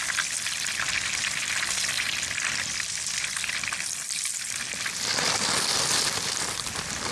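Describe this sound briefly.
Flour-coated fish frying in hot oil in a pan.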